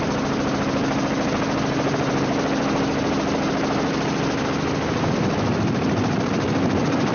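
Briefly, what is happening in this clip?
Helicopter engine and rotor noise, steady and loud.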